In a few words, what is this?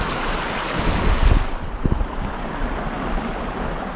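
creek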